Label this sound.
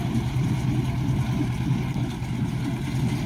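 engine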